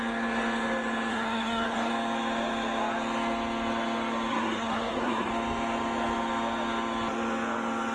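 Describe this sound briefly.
Small two-stroke engine of a radio-controlled model helicopter running steadily at high, unchanging revs while the model hovers, a constant high-pitched drone.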